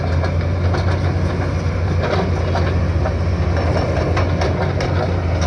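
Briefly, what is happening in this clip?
Hydraulic breakers on two SANY SY335C excavators pounding asphalt blocks with rapid repeated blows, over the steady low drone of the excavators' diesel engines.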